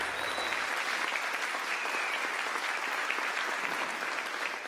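Audience applauding steadily in a hall, the clapping tailing off near the end.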